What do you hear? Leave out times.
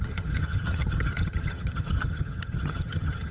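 Mountain bike riding fast down a dirt trail: a steady rumble of tyres and wind on the camera microphone, with frequent sharp rattles and knocks as the bike goes over bumps.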